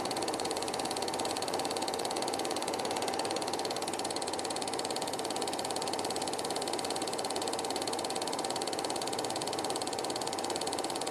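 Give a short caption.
Cine film projector running: a steady mechanical whir and fast clatter of the film advance, with a constant whine, unchanging throughout.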